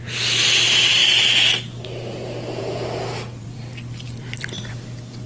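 A vaper drawing on a dripping atomizer (RDA) built with fused Clapton coils: a hissing inhale through the device lasting about a second and a half, followed by a softer, lower breath as the vapor is exhaled.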